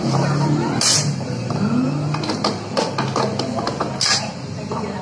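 Hand screwdriver backing screws out of the plastic rear cover of an LG 22LN4000 LED TV: scattered light clicks and ticks, with two louder short scraping strokes about a second in and just past four seconds.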